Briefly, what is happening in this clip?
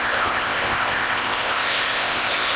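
HO-scale (16.5 mm gauge) model trains rolling over sectional track: a steady metallic running noise of wheels on rail.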